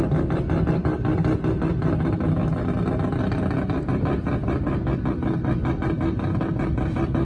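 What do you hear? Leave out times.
Mazda rotary engine running steadily, its exhaust giving a rapid, choppy, evenly pulsing note at a constant engine speed.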